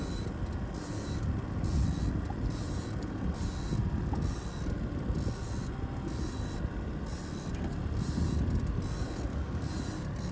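Steady low drone of a trolling boat's motor running, with wind and water noise around the hull.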